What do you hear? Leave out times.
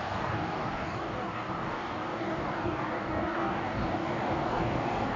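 Dual-carriageway motorway traffic, heavy lorries and cars, passing in a steady rush of tyre and engine noise.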